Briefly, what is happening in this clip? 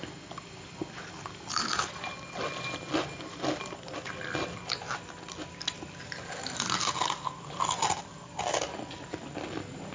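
Close-miked crunching and chewing of Kurkure and Lay's chips, in irregular crunches with a few louder bites, as fingers pick the snacks out of a glass bowl.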